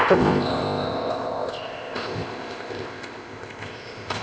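Tchoukball play in a sports hall: a loud ball impact just after the start that echoes through the hall, then further ball thumps, the last near the end, and sneakers squeaking on the court floor.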